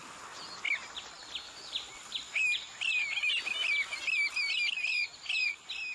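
Birds chirping and calling: a few scattered calls, then a quick run of chattering calls from about two and a half seconds in, fading out just before the end.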